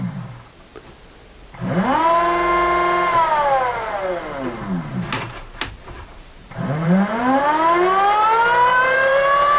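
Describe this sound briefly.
24-volt electric motor running under speed-controller control, its whine gliding with motor speed: it winds down, spins up and holds, winds down again.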